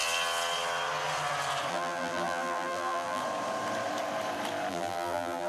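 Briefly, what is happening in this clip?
Yamaha YZR-M1 MotoGP bike's inline-four engine at racing revs, its pitch climbing and falling with gear changes and braking through the corners.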